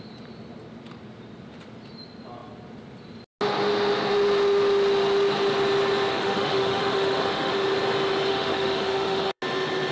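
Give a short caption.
Steady high-pitched turbine whine and hiss of an F-15C Eagle's twin F100 turbofan engines running on the ground.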